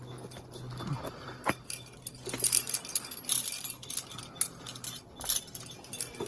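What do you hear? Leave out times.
Metal climbing gear on a harness rack, carabiners and quickdraws, clinking and jangling irregularly as the climber moves up the rock.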